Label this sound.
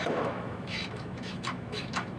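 ratchet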